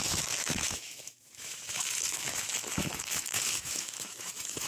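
Plastic bubble-wrap packaging crinkling and crackling as it is handled and pulled open around a DVD, with a short pause about one and a half seconds in before the crinkling resumes.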